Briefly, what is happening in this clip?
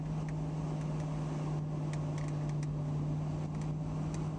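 Car engine and road noise heard from inside a car moving at highway speed: a steady, loud drone.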